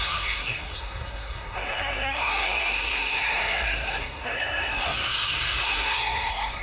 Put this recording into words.
Köln, Riehl, Riehler Aue, meadow along river Rhein, a flock of sheep, (Sony PCM D50, Primo EM172)